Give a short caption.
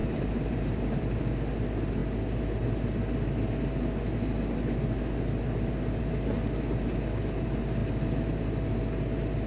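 Steady low drone of ship's machinery running, a constant deep hum with no breaks.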